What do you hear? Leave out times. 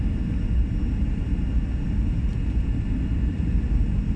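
Inside the cabin of a jet airliner on final approach and landing: steady engine and airflow noise with a faint whine.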